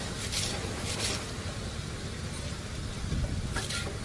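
Knife chopping fresh coriander on a wooden board, in short groups of quick strokes, over a steady low rumble of traffic.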